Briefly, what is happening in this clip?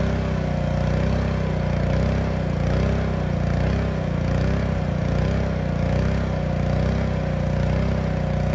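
Ryobi pressure washer's Honda small engine starting and running while surging: its speed keeps rising and falling instead of holding steady.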